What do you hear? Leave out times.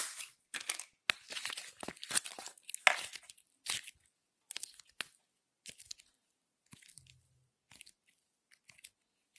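Slime being handled, pulled and stretched by hand, with two spells of sticky crackling and tearing.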